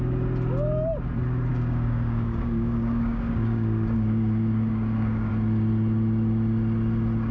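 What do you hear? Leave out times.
BMW E36 drift car's engine heard from inside the cabin, revving up and down while the tyres squeal as the car slides through corners, the Achilles tyres struggling for grip.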